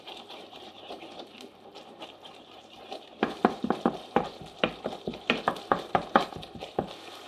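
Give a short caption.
Onions with mustard and honey sizzling in a frying pan as they caramelize.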